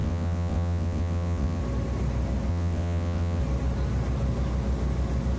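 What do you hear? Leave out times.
Passenger ferry's engine running with a steady low drone, mixed with the rush of water churned along the hull.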